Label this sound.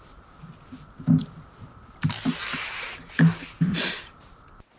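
clicks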